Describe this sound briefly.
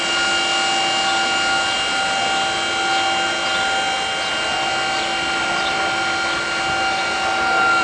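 Electric forklift's hydraulic lift-pump motor whining steadily as the mast raises a drum on a parrot-beak attachment.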